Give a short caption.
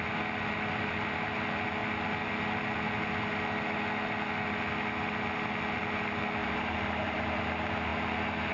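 Gyrocopter engine and propeller running steadily in flight, heard from the open cockpit through a helmet-mounted camera with heavy wind rush.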